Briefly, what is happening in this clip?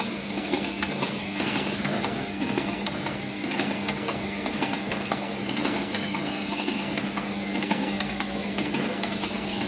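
Filigree profile forming machine running: a steady mechanical rattle from its cam-driven forming tools over a constant hum, with a few faint sharp clicks.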